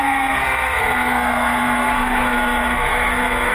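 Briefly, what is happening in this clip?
Honda CBR1000RR inline-four running hard through a full Akrapovic exhaust at track speed. Its pitch rises and falls with the throttle through the corners, with a few sudden steps up and down.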